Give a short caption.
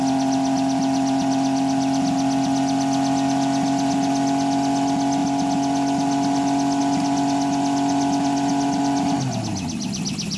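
MH-1 helicopter engine running at a steady held RPM with the rotor turning.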